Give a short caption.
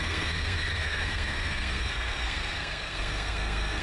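Indoor rental go-kart being driven hard on a lap, its motor rising and falling in pitch as it accelerates out of corners and slows into them, over a heavy low rumble on the onboard camera.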